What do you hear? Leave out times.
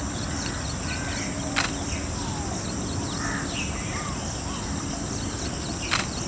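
Outdoor scrubland ambience.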